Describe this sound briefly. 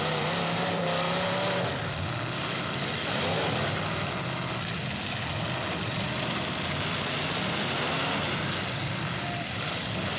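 Several demolition-derby car engines revving hard, their pitch rising and falling over and over as the cars spin their wheels and ram each other, with an occasional dull knock of car bodies colliding.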